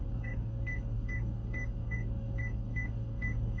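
Konica Minolta bizhub copier touch panel beeping once for each key pressed as a password is typed: about ten short, high beeps, two or three a second at uneven spacing, over a steady low hum.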